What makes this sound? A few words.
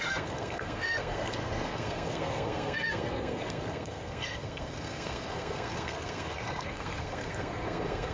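bird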